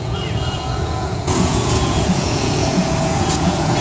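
Roadside traffic noise: a steady wash of motor vehicles, with voices in the background. It gets louder and hissier about one and a half seconds in.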